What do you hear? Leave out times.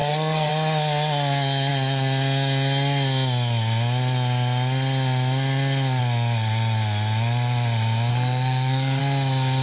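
Jonsered CS 2172 W two-stroke chainsaw with Stihl RS chain running loud and steady while cutting through a large red oak log. The engine pitch sags and recovers under the load.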